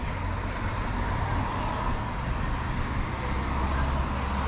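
Street traffic going by on a wet city road: tyre hiss over a low engine rumble that swells near the end as a heavier vehicle passes.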